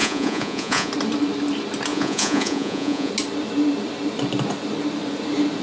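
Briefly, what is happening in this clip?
Small hard clicks and clacks of 3D-printed plastic cubes with embedded ball magnets being handled.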